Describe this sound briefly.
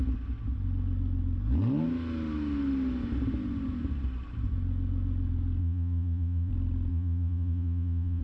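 BMW 128i's 3.0-litre straight-six running with its muffler removed.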